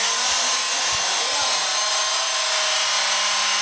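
Handheld electric cutting tool running steadily at full speed as it cuts through a strip, a loud continuous whine.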